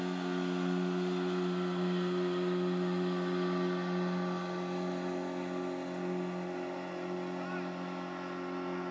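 Motorboat speeding across open water: a steady engine drone that eases off slightly in the second half as the boat pulls away.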